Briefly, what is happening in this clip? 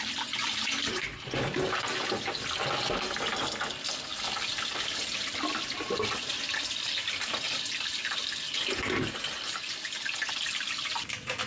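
Kitchen tap running hard into a plastic bowl in a stainless steel sink, with clam shells knocking together as they are rubbed and rinsed under the stream.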